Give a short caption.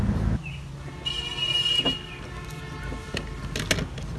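A small electric motor whirring in two short runs.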